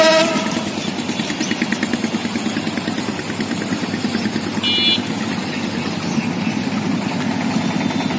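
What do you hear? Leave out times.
Approaching EMD diesel-electric locomotive running steadily.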